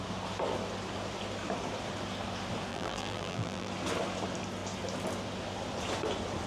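Steady rush of running water in koi tanks over a low steady hum, with two short, sharp sounds, one about half a second in and one near the end.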